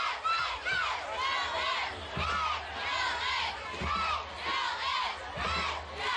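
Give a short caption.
Football crowd cheering and shouting during a play, many voices yelling over one another.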